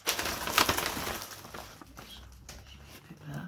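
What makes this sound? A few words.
paper rustling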